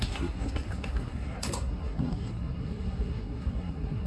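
Several sharp plastic clicks, the loudest about one and a half seconds in, from buttons pressed on a Mitsubishi Electric PAR-21MAA wired remote controller as the air conditioner is switched on. A steady low hum runs underneath.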